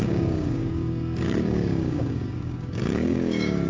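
Motorcycle engine revved three times, each rev climbing quickly and then falling slowly back.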